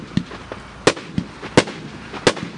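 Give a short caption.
A 100-shot, 1.2-inch consumer fireworks cake (PyroKaskad 'Russian Cuirassiers') firing shot after shot.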